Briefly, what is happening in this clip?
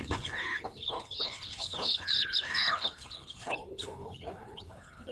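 A Sussex hen clucking among her newly hatched chicks, which are peeping.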